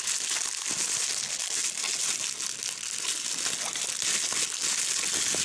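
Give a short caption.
Bubble wrap crinkling and rustling as it is pulled open and peeled away by hand from a resin model: a dense, unbroken run of fine crackles, mostly high-pitched.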